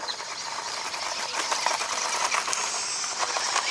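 Toy RC off-road buggy running across loose gravel: a steady hiss of tyres on stones, dotted with many small clicks of scattered gravel, growing louder as the car comes closer.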